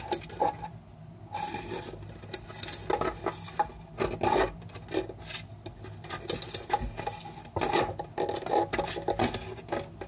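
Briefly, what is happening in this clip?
A tortoise's claws clicking and scraping on a plastic hedgehog exercise wheel as it walks, with the plastic clattering in irregular knocks.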